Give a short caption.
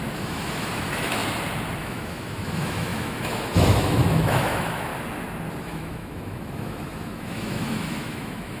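Indoor ice hockey rink ambience picked up from behind the goal: a steady rushing hiss of skates and arena noise, broken a few times by short knocks and scrapes of sticks, puck and boards.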